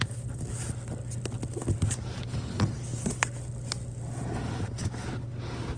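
Origami paper being folded and creased by hand on a desk: scattered light taps and soft paper rustles at irregular moments, over a faint steady hum.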